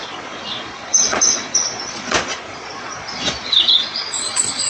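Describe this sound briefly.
Small songbirds chirping and trilling in repeated bouts of quick high notes. A few sharp knocks sound in between.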